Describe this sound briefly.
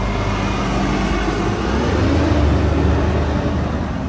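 Road traffic.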